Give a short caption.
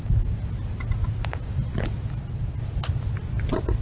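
An animal nosing at the trail camera right against the lens, making irregular sharp clicks, taps and rubbing on the camera housing.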